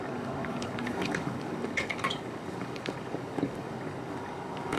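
Small clicks and soft rustling from hands handling and posing a fashion doll on its stand, with a quick cluster of clicks about two seconds in and another near the end.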